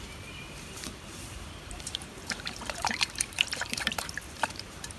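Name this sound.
chicken carcass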